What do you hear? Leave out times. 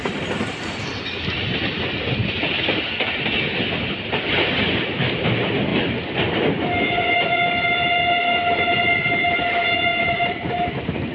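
Passenger train running, heard from a coach doorway: steady wheel-on-rail rumble with clickety-clack over the rail joints.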